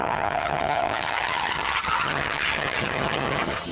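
BAE Hawk jet's Rolls-Royce Adour turbofan passing overhead, a dense rushing jet noise that slides slowly down in pitch. Near the end it changes suddenly to the Hawk on the runway, its engine carrying a high, steady whine.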